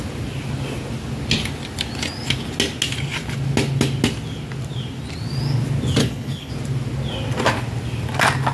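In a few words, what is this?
plastic toy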